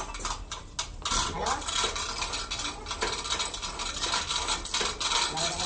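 Metallic clinking and scraping: a few separate taps at first, then a dense, rapid clatter of small metal knocks from about a second in.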